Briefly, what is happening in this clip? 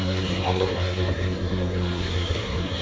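Kubota DC70 combine harvester's diesel engine running steadily as the machine harvests, a constant low hum that fades slightly as it moves away.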